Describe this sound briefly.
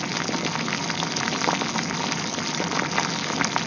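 Steady sizzling and crackling of food frying in a pan, with many small pops scattered through it.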